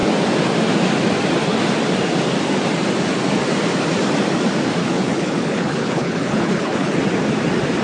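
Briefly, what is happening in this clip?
Surf breaking on a sandy beach: a steady rush of waves washing in.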